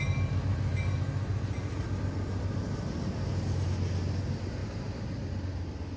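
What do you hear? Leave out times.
A train running past.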